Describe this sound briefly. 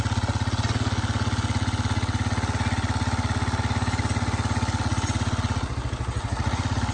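Engine of a slow-moving vehicle running steadily with a low, even hum.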